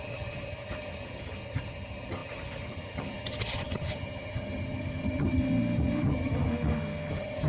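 Electrical hum from a speaker driven by an MA Audio 5-channel car amplifier: a steady buzzing tone. From about four and a half seconds in it is joined by a lower buzz and a series of sharp crackles and pops that grow louder toward the end.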